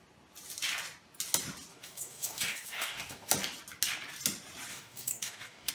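A golden retriever scuffling on a tile floor as it reacts to a lemon slice, pawing and rubbing its face on the tiles. From about half a second in there is a quick run of short scrapes and noisy huffs, several a second.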